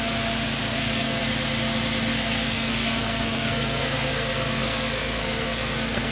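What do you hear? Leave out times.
Hino Euro 10-wheeler dump truck's diesel engine idling, heard from inside the cab as a steady low hum.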